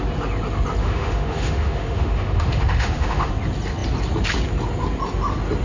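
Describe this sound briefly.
Working-line German Shepherd panting hard with its mouth open after play-wrestling with another dog. A few brief sharp sounds stand out.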